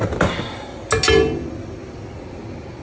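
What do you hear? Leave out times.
Skillet knocking against the stove grate as it is tilted to spread the oil.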